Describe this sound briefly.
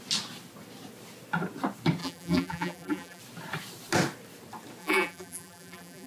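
Scattered light clicks and taps of plastic toy parts being handled, with a few sharper knocks.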